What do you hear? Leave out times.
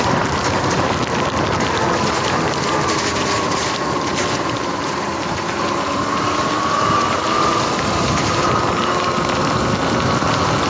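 Sur-Ron electric dirt bike's motor whining as it rides.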